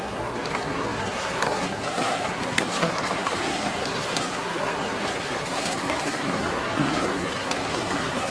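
Steady wash of wind and lapping water, with a few small splashes as a kayak paddle dips into shallow water.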